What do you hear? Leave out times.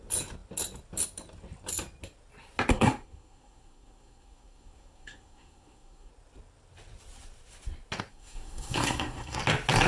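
Steel TV wall-mount bracket plates clinking and clanking as they are handled and taken down from the wall: a run of sharp metal clicks, a pause, a spell of dense clattering.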